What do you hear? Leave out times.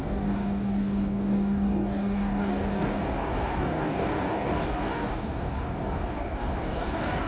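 Light metro car running on elevated track, heard from the front of the car: a steady rumble of wheels on rail.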